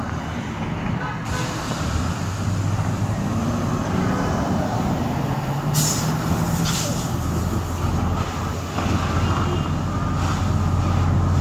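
A fire engine's engine runs with a steady low drone while a fire hose sprays water onto a burning car. The hiss of the spray and steam picks up about one and a half seconds in, with two louder bursts about six and seven seconds in.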